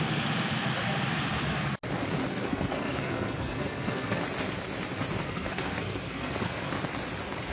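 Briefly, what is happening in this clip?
Steady rush of a flooded river in spate pouring over a causeway, mixed with falling rain.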